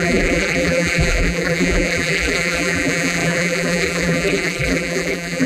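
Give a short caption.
Fire hose stream flowing, a steady rushing hiss of water that slowly fades.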